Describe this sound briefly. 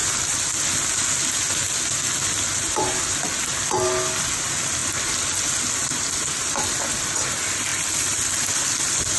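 Blended onion sizzling steadily as it sautés in hot oil in a wok.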